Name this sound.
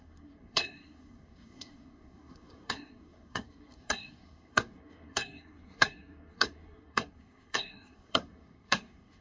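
hammer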